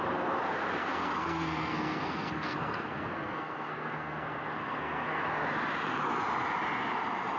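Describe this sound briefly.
Fire engine leaving the station on an emergency call: a loud rushing noise swells and fades several times.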